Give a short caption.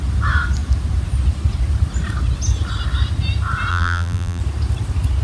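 Wind rumbling on the microphone.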